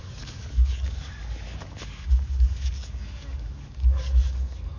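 Deep low double thumps in a steady slow beat, about one pair every second and a half to two seconds, with faint crinkling and clicks over them.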